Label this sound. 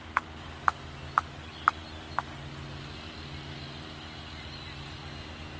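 clicks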